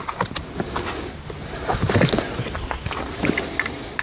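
Scattered light clicks and knocks from the Glide 'n Go XR lift seat being handled by its seat back and armrests, with louder knocks about two seconds in and again near the end.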